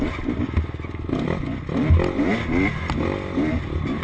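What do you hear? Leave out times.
Dirt bike engine heard close up from the camera bike, revving up and down through the gears as it rides.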